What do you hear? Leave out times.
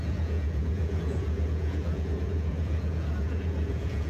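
Passenger ferry's diesel engine running underway, a deep, steady, rapid throb, with an even rushing noise over it.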